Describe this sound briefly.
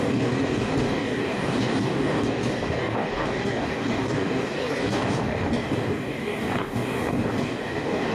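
Two passenger trains passing each other at speed on adjacent tracks, heard from a coach of one of them. The passing coaches make a steady rush, and wheels on the rails give a rapid, uneven clickety-clack.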